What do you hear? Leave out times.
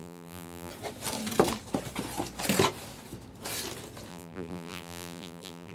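Cardboard Panini shipping case being handled and opened.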